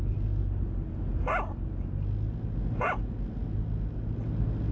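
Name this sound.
dog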